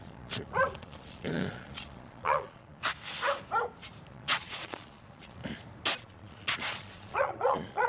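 A shovel digging sandy soil, with a few sharp scrapes and knocks. Short pitched cries, like a dog's yips or whines, come several times between them.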